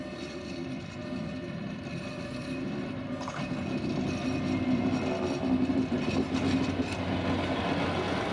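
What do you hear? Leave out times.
Diesel engine of a MARUB UAM-215 track-maintenance rail vehicle running as it rolls slowly up and passes close by, getting steadily louder.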